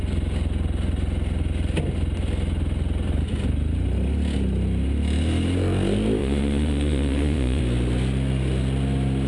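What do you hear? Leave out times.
Side-by-side UTV engine running while driving.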